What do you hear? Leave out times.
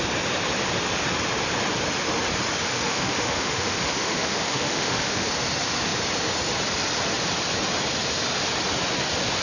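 Waterfall plunging into a rock-walled pool: a loud, steady rush of falling water that never lets up.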